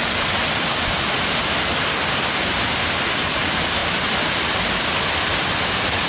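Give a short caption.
Steady rush of water from a shallow stream running over rocks below small waterfalls, an even noise without change.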